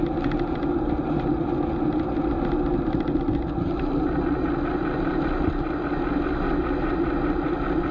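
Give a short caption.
Steady rushing wind and road noise of a bicycle riding along, with wind buffeting the microphone.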